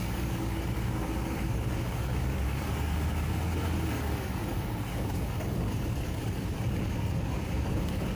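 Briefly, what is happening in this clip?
Vehicle engine and road noise heard from inside the cab while driving a rough dirt track: a steady rumble.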